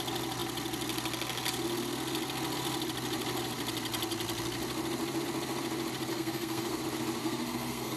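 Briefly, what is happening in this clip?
Vermeer 630 stump grinder's air-cooled gasoline engine running steadily.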